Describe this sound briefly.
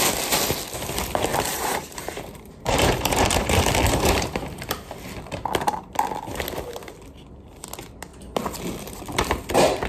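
A paper takeaway bag and thin plastic bags rustling and crinkling as takeaway food is unpacked, in uneven bouts with a few sharp clicks.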